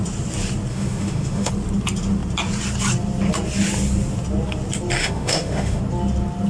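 Small bottles and lids handled on a wooden desk: a scatter of light clicks and taps, a few clinks ringing briefly near the end, over a steady low hum.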